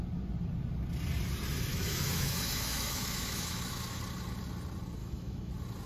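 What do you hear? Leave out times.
Mark VII automatic car wash machine running over the car, heard from inside the cabin. A steady low machine drone runs throughout.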